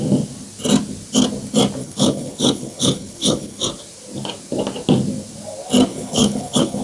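Scissors snipping through T-shirt fabric in a steady run of short cuts, about two a second, with a brief pause midway.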